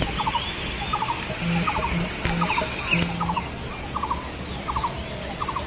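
A repeated animal call: a short rapid trill of three or four notes, given over and over about every three quarters of a second, with fainter chirps higher up.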